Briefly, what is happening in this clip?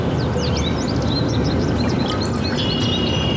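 Outdoor ambience: many small birds chirping over a steady background hiss.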